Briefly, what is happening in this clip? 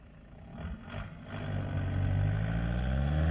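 Nissan Patrol 4WD engine running as the vehicle drives on soft sand.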